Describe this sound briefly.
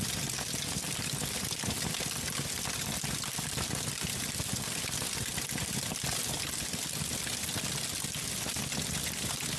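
Wood fire burning in a brick fireplace: frequent sharp crackles and pops, irregular and unbroken, over a steady low rush of the flames.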